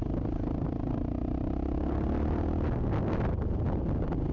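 Dirt bike engine running steadily at riding speed, loud and close.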